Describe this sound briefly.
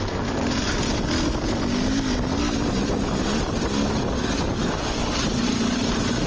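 Enduro dirt bike engine being ridden, its note rising and falling again and again with the throttle.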